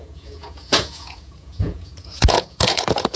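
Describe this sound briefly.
Handling noise close to the microphone: a series of short knocks and clicks.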